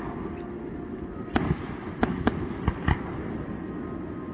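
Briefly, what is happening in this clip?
Aerial firework shells bursting in a display, a string of sharp bangs at uneven intervals.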